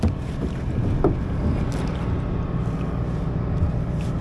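Steady low wind rumble on the microphone out on a kayak at sea, with a couple of faint knocks early on and about a second in.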